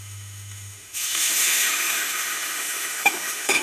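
Tomato puree poured into hot oil and fried onions in an aluminium pressure cooker, bursting into a loud sizzle about a second in that slowly eases off. A few sharp clinks come near the end.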